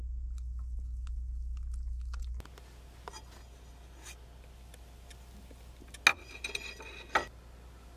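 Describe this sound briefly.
Wooden spoon stirring and tapping in an enamel mug of cocoa, light scrapes and clicks over a steady low hum.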